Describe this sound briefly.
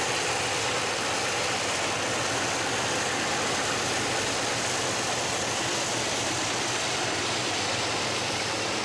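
Three banking diesel-electric locomotives (48s34, 602 and 442s5) pushing a loaded grain train up a grade, their engines working under load. Rolling grain wagons come first.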